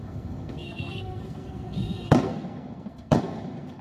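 Two loud, sharp explosive bangs about a second apart in a street clash, each trailing off with a short echo. Brief shrill high tones come before them.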